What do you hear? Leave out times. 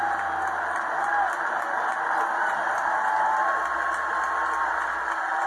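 Red Arrows' BAE Hawk jets flying over in formation.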